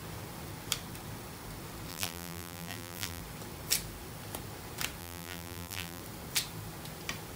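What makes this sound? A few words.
handling parts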